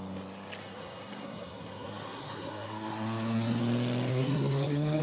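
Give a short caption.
Turbo-diesel Dodge Ram pulling truck's engine under full load dragging a sled.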